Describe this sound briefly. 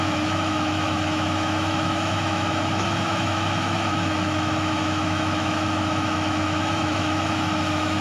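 Diesel engine of a JCB JS205 crawler excavator running at a steady drone as it works, loading soil into a dump truck.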